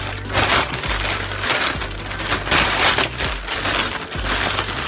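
Plastic courier bag crinkling and rustling as hands pull and crumple it open, in irregular surges, loudest about a second in and near three seconds.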